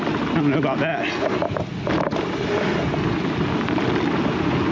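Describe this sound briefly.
Fezzari La Sal Peak full-suspension mountain bike ridden fast down a dirt trail.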